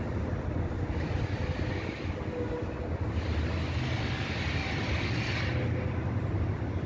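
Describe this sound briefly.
City street background: a steady low rumble of traffic.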